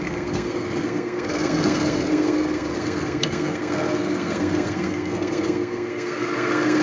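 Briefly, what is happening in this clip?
Wood lathe spinning a spalted beech bowl blank with a steady motor hum.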